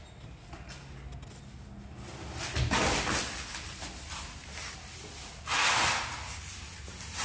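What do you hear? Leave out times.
A person dropping from a desk onto flattened cardboard on a concrete floor: a thud with knocks and cardboard scraping.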